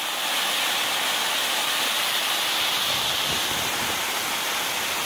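Heavy rain falling and muddy storm runoff rushing down a slope and pouring over a stepped wall: a steady rushing noise.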